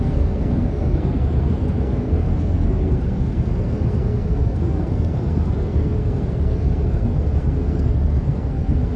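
Steady low rumble of a moving walkway running underfoot, with a faint steady hum over it.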